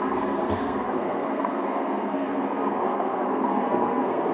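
Steady rushing hum of a taxiing Boeing 777X's twin GE9X turbofans, heard through a TV's speakers.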